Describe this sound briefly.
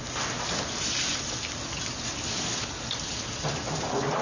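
Eggs cracked by hand into a plastic tub, with a few short shell cracks and the drop of the egg into the tub, over a steady background hiss and hum.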